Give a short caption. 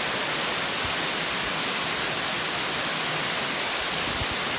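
Water of a rocky cascading waterfall rushing steadily, an even hiss.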